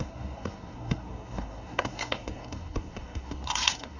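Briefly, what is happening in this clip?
A red lory pecking at a plastic bottle.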